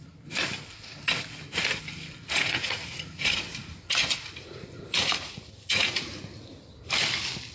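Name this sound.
hand tool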